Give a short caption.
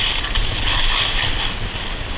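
Mountain bike rolling along a dry, rocky singletrack: tyres crunching over gravel and loose stones, louder in patches, with steady wind rumble on the camera microphone.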